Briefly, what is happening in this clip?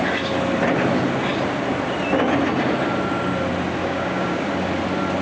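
Diesel engine of a CAT 345C hydraulic excavator running steadily, its note shifting as the hydraulics dig, swing and dump. A few knocks come as dirt and rocks drop into a steel dump trailer.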